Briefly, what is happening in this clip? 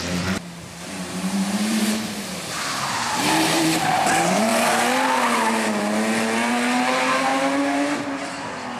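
Rally cars being driven hard past on a tarmac stage, engines revving high with the pitch climbing and dropping at each gear change and lift.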